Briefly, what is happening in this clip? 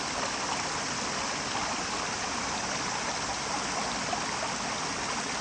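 Shallow brook running over stones, a steady rush and babble of water.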